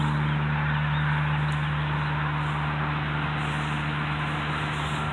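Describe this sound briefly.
Steady low hum of an engine running in the distance, slowly fading.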